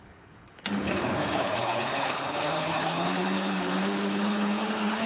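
Countertop blender with a stainless steel jar switching on with a click about half a second in, then running at high speed as it grinds spinach and fruit into a smoothie. Its motor pitch rises for a couple of seconds as it spins up, then holds steady.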